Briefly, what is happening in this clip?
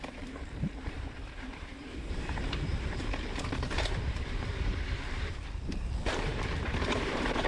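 Mountain bike riding a dirt singletrack: tyres rolling over the dirt with frequent clatter and knocks over bumps, and a heavy rumble of wind over the microphone.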